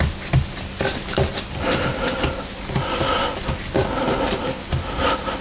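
Soft handling noises of a plastic-wrapped log of biscuit dough being pressed and tapped on a worktop: a few short thumps, the clearest about a quarter second in, near half a second, about one and a half seconds in and at about four seconds.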